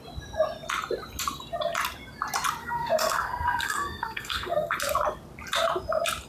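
Close-up wet chewing of sticky chocolate moron rice cake: mouth clicks and smacks several times a second, starting about half a second in and thinning out near the end.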